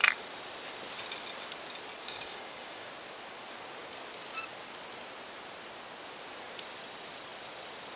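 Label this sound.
metal clinks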